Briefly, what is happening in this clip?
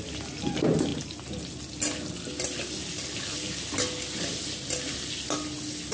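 Cubed potatoes sizzling in hot oil in an aluminium kadai while a steel spatula stirs them. The spatula scrapes and clinks against the pan repeatedly.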